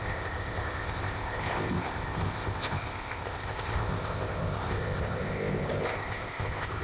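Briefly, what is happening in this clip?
Case 770EX backhoe loader's turbocharged 3.9-litre diesel engine running under load as the front loader bucket works.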